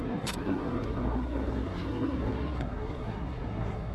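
Busy city street ambience: a steady traffic rumble and indistinct voices of passers-by, with a sharp click about half a second in.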